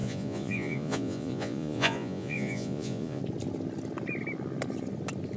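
A pointed wooden stick jabbing and scraping into dry, lumpy earth, giving irregular knocks and crunches, the sharpest about one and a half seconds in. A bird's short chirping call repeats three times in the background, roughly every two seconds.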